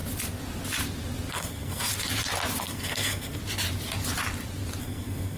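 Paper sticker strips being handled and pressed down onto a planner page with the fingertips: a run of small crackles and taps, thickest in the middle.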